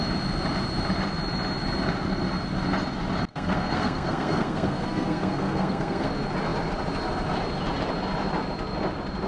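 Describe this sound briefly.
Geared steam locomotive hauling a passenger train of open cars past at low speed.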